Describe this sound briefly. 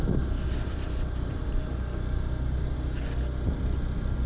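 Motorcycle engine running steadily while riding at road speed, with wind rushing over the bike-mounted microphone and a steady low rumble.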